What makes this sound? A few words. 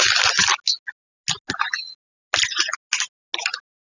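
plastic bag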